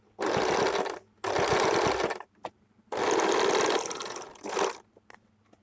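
Electric household sewing machine stitching cotton fabric in four short runs, three of about a second each and a brief last one, stopping between them.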